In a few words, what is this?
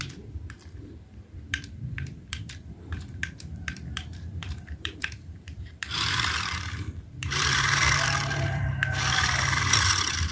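toy car motor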